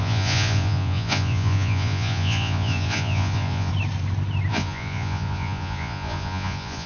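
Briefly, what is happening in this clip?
Metal hoe blade chopping into hard dry soil: about ten sharp strikes at irregular spacing.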